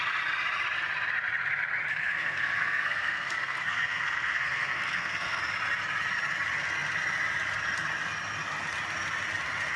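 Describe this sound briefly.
Model diesel locomotive with a DCC sound decoder pulling away.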